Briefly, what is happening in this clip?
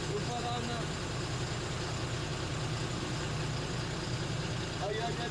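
A truck's diesel engine idling steadily, heard from inside the cab, with faint voices in the background.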